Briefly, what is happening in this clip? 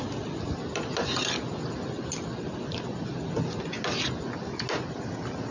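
Metal fork clinking and scraping against a dish of food while someone eats: irregular sharp clicks, a few clustered in quick pairs, over a steady background hiss.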